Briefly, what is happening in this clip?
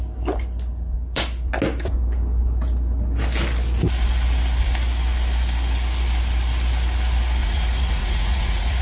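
Kitchen cooking sounds at a frying pan.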